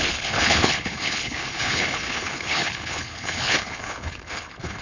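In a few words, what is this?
plastic bag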